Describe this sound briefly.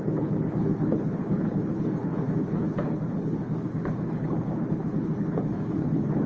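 Steady low engine rumble with a few faint clicks.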